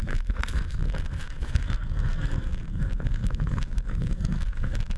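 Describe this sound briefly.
Heavy wind rumbling on an action camera's microphone as the rider descends through powder snow, with scattered clicks and crackles of snow and gear throughout.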